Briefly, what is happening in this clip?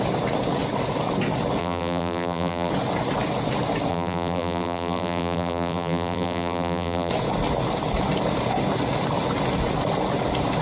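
Thick orange beef sauce boiling hard in a large stovetop pan, a steady bubbling as it cooks down and thickens.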